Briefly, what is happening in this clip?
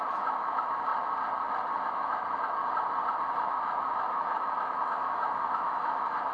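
Model train running on a layout, making a steady mechanical whirring rattle.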